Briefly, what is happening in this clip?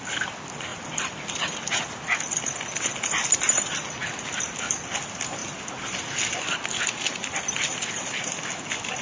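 Basset hound and cockapoo play-wrestling.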